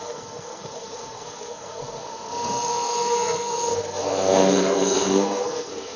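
Compass Warp 360 electric RC helicopter flying, its motor and rotor giving a steady whine. It grows louder about halfway through, with a deeper buzzing rotor tone layered on for a second or two near the end.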